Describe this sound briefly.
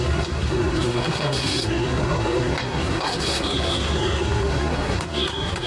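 Metal ladle knocking and scraping against a large metal pot of chole as portions are served.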